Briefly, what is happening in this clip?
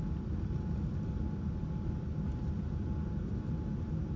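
Steady cabin noise of a Boeing 787-9 airliner heard from a window seat: a loud, even rumble of engines and airflow with a thin steady whine over it.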